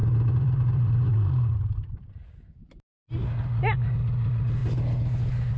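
Snowmobile engine running steadily while towing a snow tube, then dropping in pitch as it slows and fading away. After a short break the engine is heard again, running steadily at low revs, with a brief high-pitched call about three and a half seconds in.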